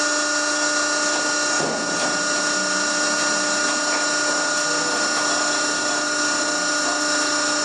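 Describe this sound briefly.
Hydraulic power unit of an Acculoader container loader running with a steady mechanical whine.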